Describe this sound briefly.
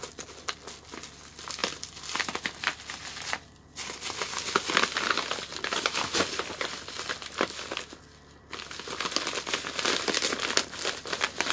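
Bubble wrap and plastic packaging crinkling and crackling as a parcel is unwrapped by hand, in irregular spells with brief pauses.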